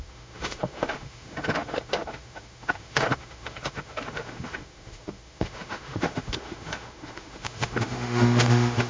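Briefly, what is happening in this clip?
Hands working with computer cables and cable-management materials: rustling, clicks and knocks of cables, plastic and a cable wrap being handled and fitted, over a steady low hum.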